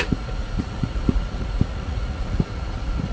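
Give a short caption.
Wind buffeting an ice-fishing tent: a low, uneven rumble under a faint steady hum, with scattered light ticks and taps.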